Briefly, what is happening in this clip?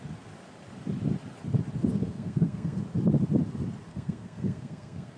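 Strong wind buffeting the microphone in uneven gusts.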